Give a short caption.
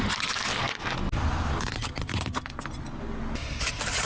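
A car tyre rolling over a plastic clamshell of blueberries, the plastic giving a quick run of sharp cracks and crunches over the low sound of the car.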